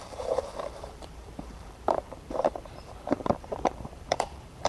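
Plastic clip-lock food container being closed by hand: a short rustle, then the lid pressed on and its clips snapped shut, about eight short plastic clicks and taps in the second half.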